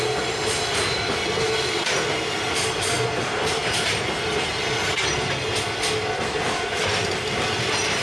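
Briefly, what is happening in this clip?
Freight train of Koki container flatcars rolling past at close range, wheels clattering over rail joints with a high wheel squeal at times.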